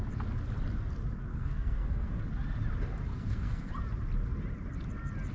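Wind buffeting the microphone in a steady low rumble, with birds chirping and calling in short notes and little glides, and a quick run of high repeated notes near the end.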